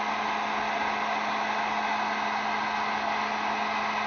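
Electric heat gun running steadily, a continuous rush of blown hot air with a steady hum beneath it from its motor, as it shrinks heat-shrink tubing on a wiring harness.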